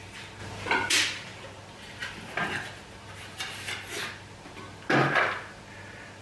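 Handling noise while unpacking a thermal cooker: cardboard packing and stainless steel pots being moved about. Scattered knocks and rustles, with a sharp knock about half a second in and the loudest knock about four and a half seconds in.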